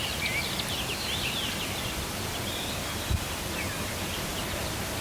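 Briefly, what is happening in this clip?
Small birds chirping in quick, short calls over a steady outdoor hiss.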